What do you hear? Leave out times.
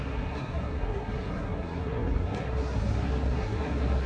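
Rubber-tyred metro train running alongside the platform.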